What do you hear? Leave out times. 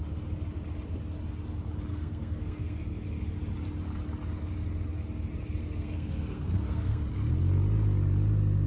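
A motorcycle's engine idling close by while cars drive past with tyres hissing on a wet road.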